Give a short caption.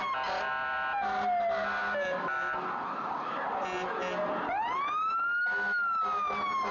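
Fire truck sirens wailing several times as the engines pass. Each wail winds up quickly and slides slowly back down. Short blasts of steady horn tones sound in between.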